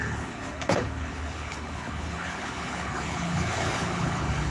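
Steady low background hum and noise, with one sharp click or tap about a second in.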